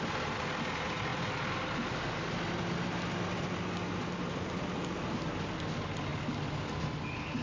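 Fire engine's engine running steadily as the truck rolls slowly past.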